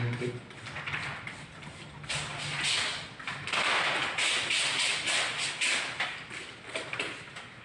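Hand trigger spray bottle squirting water onto window glass in a quick series of short squirts, most of them in the middle of the stretch.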